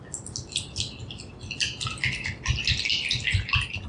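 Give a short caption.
Wire whisk stirring a thin egg-and-milk pudding mixture in a glass bowl.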